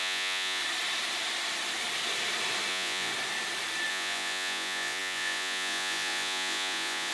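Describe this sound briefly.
A steady, even outdoor hiss with no distinct events, with faint high thin tones running through it.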